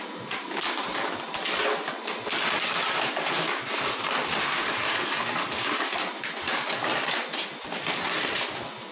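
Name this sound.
paper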